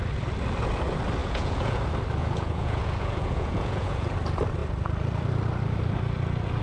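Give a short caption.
Steady rumble of a vehicle on the move, with wind buffeting the microphone and a few faint knocks.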